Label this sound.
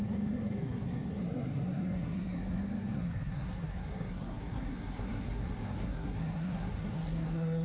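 car engine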